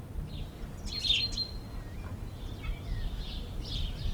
Soundscapes > Urban
Subject : Ambience in Gergueil. Date YMD : 2025 04 27 15h40 Location : Gergueil France. Hardware : Zoom H5 stock XY capsule. Weather : Processing : Trimmed and Normalized in Audacity.